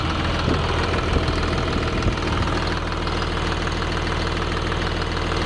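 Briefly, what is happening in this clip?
Caterpillar 3126 inline-six turbo diesel idling steadily, heard close up in the open engine bay with the dipstick pulled for a blow-by check. The engine runs evenly, and the seller calls it absolutely no blow-by, a tight engine.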